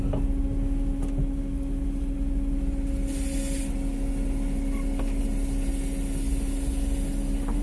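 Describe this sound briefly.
A fishing boat's engine running steadily with a strong hum.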